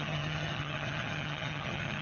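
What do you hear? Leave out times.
John Deere 5042D tractor's three-cylinder diesel engine running hard under heavy load, hauling a fully loaded trailer with its front wheels lifting.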